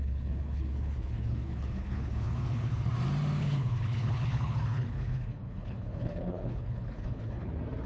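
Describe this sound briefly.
Classic cars' engines rumbling low and steady as they drive off one after another.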